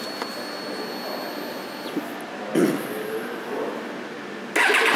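2008 Triumph Street Triple's 675cc three-cylinder engine, stock exhaust, starting suddenly about four and a half seconds in and settling at once into a steady idle. Before it starts there is only faint handling noise.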